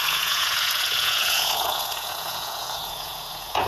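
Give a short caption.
Mustard seeds crackling and popping in hot oil in a small tempering pan for a Kerala-style seasoning.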